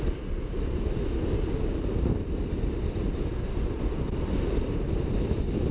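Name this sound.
wind noise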